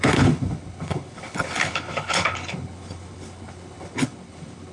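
Kitchenware being handled as the hot pot is about to be served: a sharp knock about a quarter second in, then lighter scraping and clinks, and a single click a little after four seconds in.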